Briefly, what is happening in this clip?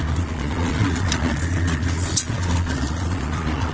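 T-55 tank's V12 diesel engine running at high, steady revs.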